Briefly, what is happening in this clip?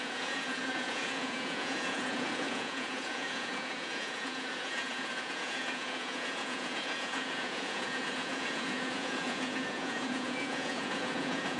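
Freight train's hopper cars rolling past with wheels clacking and squealing on the rails.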